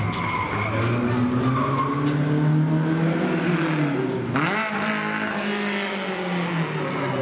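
Race car engine revving hard, its pitch climbing for a few seconds, then dropping sharply with a burst of noise about halfway through before climbing again, with tyres squealing as the car slides through the corner.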